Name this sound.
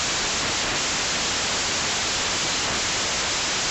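static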